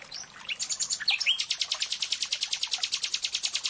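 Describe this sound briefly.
Common nightingale singing.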